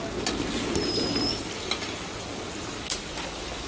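Batter-coated chicken pieces deep-frying in hot oil in an iron kadai, a low steady crackle with three sharp pops, the loudest about three seconds in. A bird gives a short high whistle about a second in.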